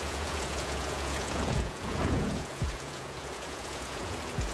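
Soundtrack with a dense rain-like hiss over low sustained bass tones and a few soft low thumps.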